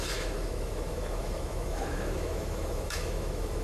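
Two metal spatulas stirring chopped pork in a large metal wok, scraping against the pan, with two sharper metal scrapes: one right at the start and one about three seconds in. A faint steady sizzle of frying runs underneath.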